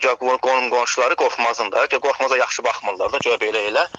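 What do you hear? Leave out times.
Speech only: a person talking almost without pause.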